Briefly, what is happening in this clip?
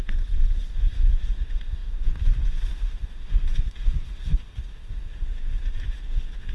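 Mountain bike riding fast down a rocky gravel trail: tyres rolling over loose stones and the bike rattling, under a steady wind rumble on the microphone.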